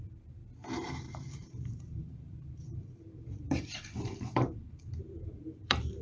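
Food being served onto a plate: a few short scrapes of a serving spoon, then a sharp click about six seconds in.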